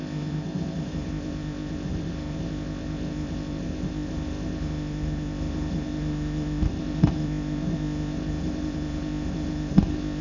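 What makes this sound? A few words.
electrical hum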